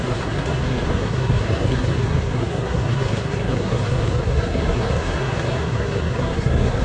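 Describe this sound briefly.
A small engine running steadily at one speed.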